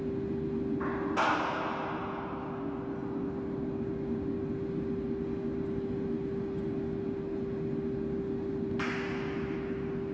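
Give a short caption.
Steady machinery drone with a constant hum in a steel cargo hold, broken by a few metal clanks as workers climb onto a clamshell grab bucket.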